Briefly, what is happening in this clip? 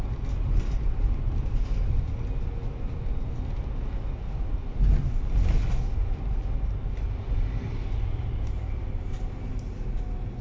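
On board a MAN DL 09 double-decker bus as it drives: a steady low rumble of engine and road noise.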